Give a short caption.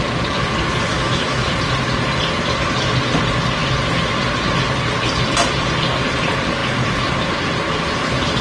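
Potato wedges sizzling in oil in a skillet as they fry, a steady hiss.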